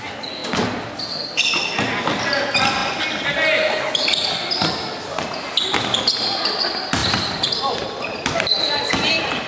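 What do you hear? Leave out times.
A basketball bouncing and thudding on a wooden gym floor during play, irregular knocks over the voices of players and spectators in a large, echoing hall.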